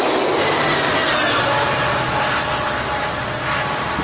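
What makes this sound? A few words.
passenger train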